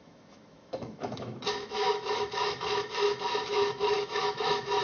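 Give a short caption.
Coping saw cutting curved jigsaw-puzzle lines through a thin board with quick, rasping back-and-forth strokes.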